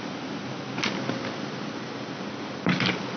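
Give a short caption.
Plastic blister packs of makeup being handled.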